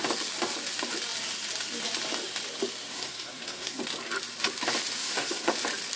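Chopped garlic and red onion sizzling in hot oil in a frying pan, with a spatula stirring and scraping against the pan in short knocks. The aromatics are being sautéed until lightly browned.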